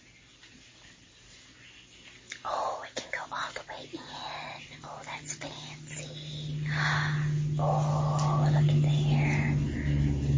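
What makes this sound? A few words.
whispering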